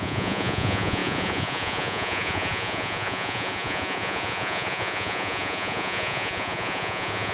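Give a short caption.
Heavy rain pouring down and splashing on pavement in a steady hiss.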